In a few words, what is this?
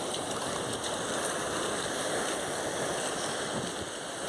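ocean surf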